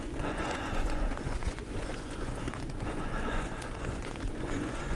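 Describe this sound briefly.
Outdoor street ambience heard while walking, with a steady low rumble of wind on the microphone and faint, recurring higher tones.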